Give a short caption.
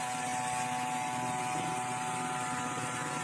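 Small dirt-bike engine running steadily at an even speed.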